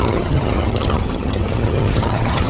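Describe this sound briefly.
Mountain bike descending a dirt trail at speed: wind rushing over the microphone and tyres rumbling on the ground, with many sharp rattles and clicks as the bike jolts over bumps.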